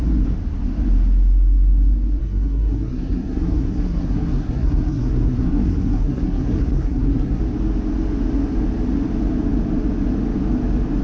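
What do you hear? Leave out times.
Car driving on a city street, heard from inside the cabin: a steady low engine and road rumble.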